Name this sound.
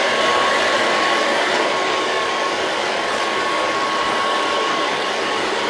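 robot vacuum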